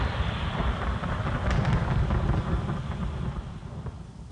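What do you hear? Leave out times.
Thunderstorm with rain.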